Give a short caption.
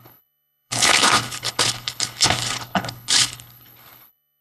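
A cellophane-wrapped trading-card mega box being unwrapped and opened by hand: a couple of short crackles.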